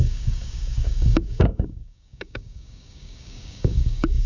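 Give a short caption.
Wind buffeting the microphone in irregular low gusts, over a steady faint hiss, with a few sharp clicks.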